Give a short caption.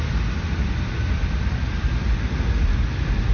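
Cabin sound of a McDonnell Douglas MD-90 airliner rolling on wet pavement: a steady low rumble from its rear-mounted IAE V2500 turbofans and the ground roll.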